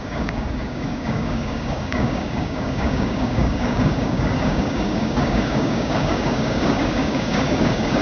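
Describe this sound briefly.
Steam locomotive 'Princess', an 0-6-0 tank engine.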